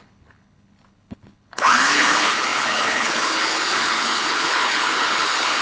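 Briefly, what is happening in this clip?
Florabest cordless pole pruner's electric motor driving its chain, running free on its repaired lithium battery pack, which has a new 18650 cell. A few light handling clicks come first.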